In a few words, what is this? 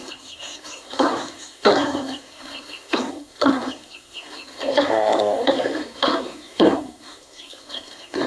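livestock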